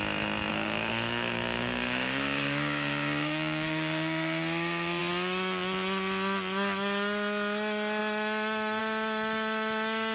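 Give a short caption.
OS Max FP two-stroke model glow engine running on a test stand with its propeller.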